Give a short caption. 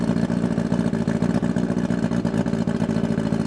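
1983 Mercury Classic 50 two-stroke outboard running steadily at idle.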